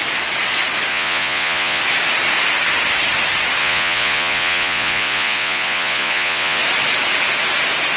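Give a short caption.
Heavy hail and rain pouring down in a hailstorm: a loud, steady, dense hiss.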